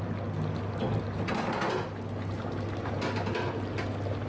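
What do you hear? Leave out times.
Paya broth of goat trotters boiling hard in an open pressure-cooker pot: a steady bubbling with a few louder pops and splutters, over a constant low hum.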